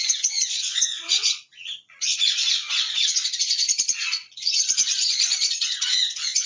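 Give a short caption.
A flock of caged lovebirds chattering and squawking without pause, a dense shrill chorus broken by a few brief lulls.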